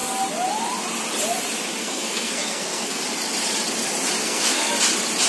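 Steady street and crowd noise around an idling tour bus, with a short horn-like tone at the start and a couple of rising glides about a second in, and a few sharp clicks near the end.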